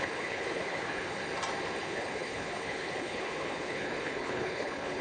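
Steady running-machinery noise of a cable factory: an even hiss with a thin high whine held throughout, and one light click about one and a half seconds in.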